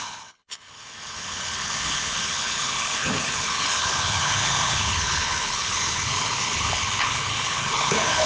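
Handheld electric hair dryer blowing steadily, drying a wet kitten after its bath. The sound drops out briefly about half a second in and builds back up, with a couple of small clicks near the end.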